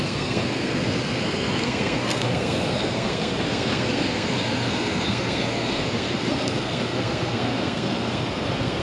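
Steady rushing of churning tailwater released through a hydroelectric dam with its generators running.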